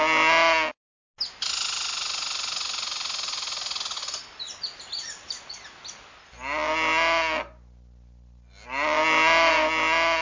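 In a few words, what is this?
cow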